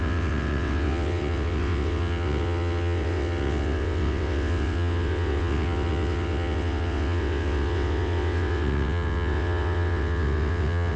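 Japanese enduro motorcycle's engine running hard under load while climbing a steep dirt hill. The revs dip briefly about a second in and again around four seconds in, then pick back up.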